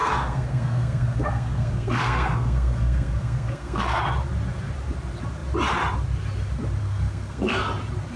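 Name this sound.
breathing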